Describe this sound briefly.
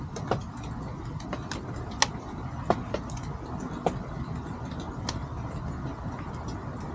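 Chickens pecking at feed: irregular sharp taps, scattered one or two at a time.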